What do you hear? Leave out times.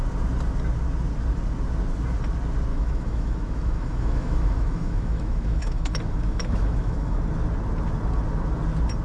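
Road noise inside a moving car: a steady low rumble of tyres and engine at cruising speed.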